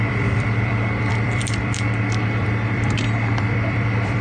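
A few small sharp clicks of a metal pry tool and fingers unsnapping parts and connectors inside an opened Samsung Galaxy S7 edge, a cluster about one to one and a half seconds in and another about two and a half seconds in, over a steady low hum.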